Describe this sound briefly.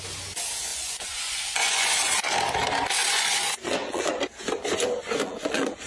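Dry food flakes being poured and shaken off a paper sheet into a clear plastic container, a gritty rustling and scraping in several short cuts.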